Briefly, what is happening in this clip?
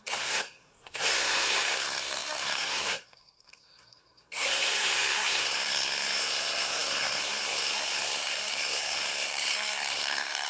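Cordless SDS-plus rotary hammer chiselling, its hammer blows fast and even, in several bursts.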